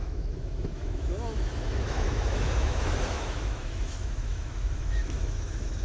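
Wind buffeting the microphone with a steady low rumble, over the wash of surf breaking on the beach, which swells about one and a half seconds in.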